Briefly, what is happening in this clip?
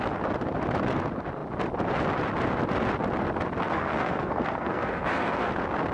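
Strong wind buffeting the microphone.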